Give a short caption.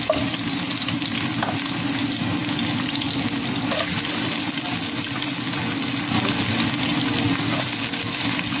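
Sliced garlic sizzling steadily in hot oil in a pan, stirred now and then with a wooden spatula.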